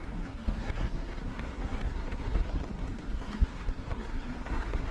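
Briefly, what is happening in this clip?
Wind rushing over an action camera's microphone and mountain bike tyres rolling over a rough trail, with scattered clicks and rattles.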